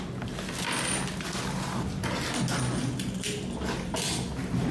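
Plastic mailer bag crinkling and rustling in short bursts as a T-shirt is pulled out and handled, the loudest crackles about a second in and around four seconds in.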